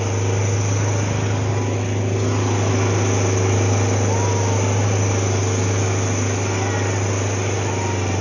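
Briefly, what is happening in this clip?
Sonalika DI 750 tractor's diesel engine labouring under heavy load as it drags a harrow through soil, a steady low drone.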